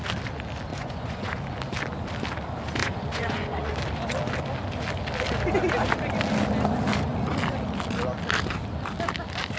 berlin, paul-lincke-ufer: promenade - walk from Ohlauer to Kottbusser bridge
Springtime by the canal!
Do the birds only feel louder because all perception has changed in times of the pandemic corona virus? Or are they actually louder?
Many people - like me - seem to take breaks from home office/schooling/etc to take a walk alone or with one other person.
The topic of 90 % of the conversations is the virus and its effects.
Recorded on the sunny side of the canal in the afternoon, using a Sony PCM D100